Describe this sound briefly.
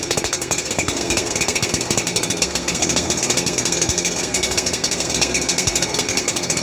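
TSXD 65 cc two-stroke chainsaw, a Chinese clone of the Husqvarna 365 Special, running steadily.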